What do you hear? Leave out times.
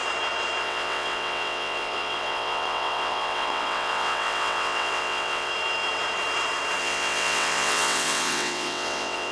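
EMD SD70MAC diesel locomotive standing still with its 16-cylinder two-stroke engine idling steadily.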